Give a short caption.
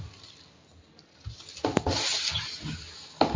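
Handfuls of oiled coarse semolina scooped out of a plastic basin and dropped into a metal couscoussier steamer basket, in irregular grainy rustles and scrapes.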